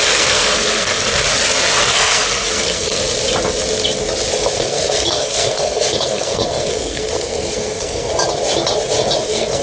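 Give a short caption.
Stir-frying in a carbon steel wok over a high-power gas wok burner.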